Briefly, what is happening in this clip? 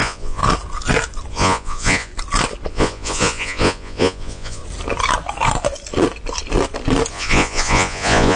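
Hard ice cubes dusted in matcha powder being bitten and chewed close to the microphone.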